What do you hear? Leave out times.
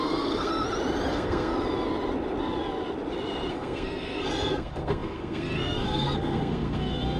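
Traxxas Slash 2WD RC truck's electric motor and drivetrain whining, rising in pitch again and again as the throttle is applied, over a steady rumble of tyres on rough asphalt and gravel.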